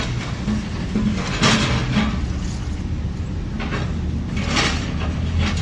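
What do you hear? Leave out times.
Caterpillar backhoe loader's diesel engine running steadily, with several rough spells of scraping and clattering as the bucket works the broken concrete rubble.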